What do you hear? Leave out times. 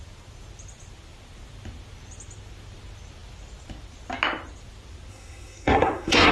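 Sawn walnut workpieces knocked against each other and set down on a wooden workbench.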